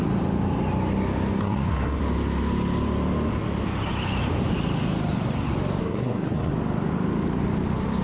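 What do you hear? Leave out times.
Go-kart heard from the driver's seat at racing speed, its motor running continuously and rising and falling in pitch as the kart speeds up and slows for the corners, with brief higher-pitched flare-ups several times.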